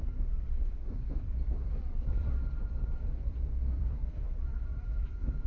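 Moving passenger train heard from inside the carriage: a steady low rumble.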